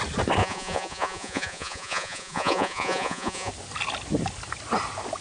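Hands squelching and splashing in wet, sandy mud, digging through a shallow muddy puddle with irregular slaps and sloshes.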